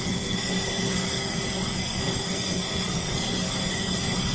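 Shinko steam turbine-generator running steadily at rated speed with no load on the generator: a continuous mechanical drone with several steady whining tones over it.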